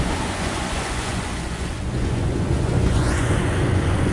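Wind buffeting the microphone over water rushing along the hull of a sportfishing boat under way, a steady rush of noise with a heavy low rumble.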